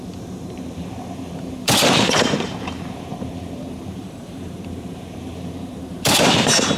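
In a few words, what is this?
rifle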